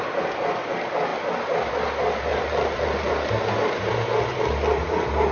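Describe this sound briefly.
Several O gauge model trains running at once on three-rail track, giving a steady rumble and rattle of wheels and motors.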